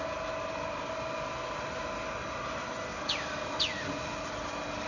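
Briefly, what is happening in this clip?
Five-layer cast stretch-film extrusion line running: a steady machine drone with several constant tones.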